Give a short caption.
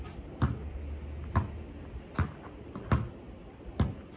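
Basketball bounced on concrete.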